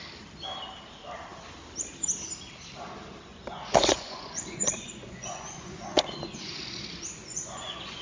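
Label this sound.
bird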